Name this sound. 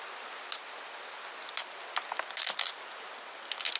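knocking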